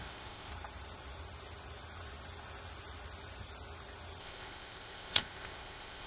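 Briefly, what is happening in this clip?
A steady high-pitched insect drone with no rhythm, broken by a few sharp clicks spread through it.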